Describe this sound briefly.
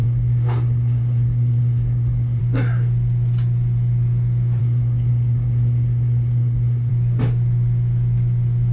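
Steady low electrical hum, one unchanging tone, with a few faint clicks now and then.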